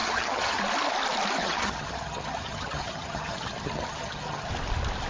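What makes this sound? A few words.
river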